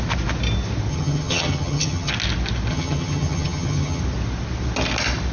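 Handling noises at a wooden workbench: leather work gloves and plastic safety glasses being moved and set down, a scatter of short clicks and rustles, the loudest cluster near the end. A steady low hum lies under them.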